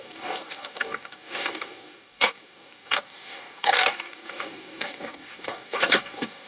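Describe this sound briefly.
Handling noise from a lever-action rifle and shooting gear being readied: soft rustling with scattered clicks and knocks.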